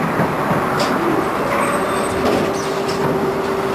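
Konstal 105Na tram rolling slowly, heard from inside: even running noise with a steady hum that comes in about one and a half seconds in and holds, and a few sharp knocks, the loudest about two and a half seconds in.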